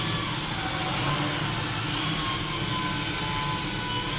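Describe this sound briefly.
A small radio-controlled helicopter in flight: a steady high whine from its motor and spinning rotors. The pitch rises and dips slightly now and then as the throttle and rotor speed change.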